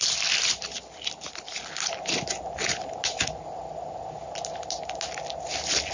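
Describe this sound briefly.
Hands squishing, pressing and stretching a large mass of glossy slime, giving irregular wet pops, clicks and short crackling stretches.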